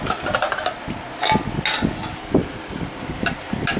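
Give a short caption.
Metal cookware being handled.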